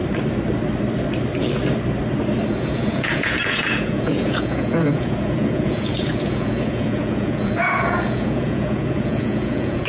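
Air fryer running with a steady hum while a hot sauce bottle is handled, its cap taken off, with a few clicks and knocks. Two short vocal sounds stand out, the louder about three and a half seconds in and another about seven and a half seconds in.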